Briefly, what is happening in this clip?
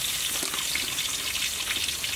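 Water at a full boil in an aluminium pot with fish pieces in it: a steady hiss with scattered bubbling pops.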